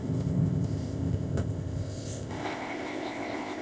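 Bus engine and road rumble heard from inside the passenger cabin. About two and a half seconds in it cuts off abruptly to lighter outdoor traffic noise with a steady high whine.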